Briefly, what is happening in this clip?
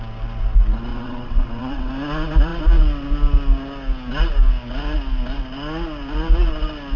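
Dirt bike engine heard from the rider's helmet, revving up and down again and again as the throttle is worked over rough ground, with frequent low thumps underneath.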